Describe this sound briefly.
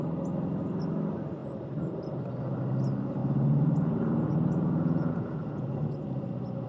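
Chairlift chair and haul rope running over a lift tower's sheave wheels.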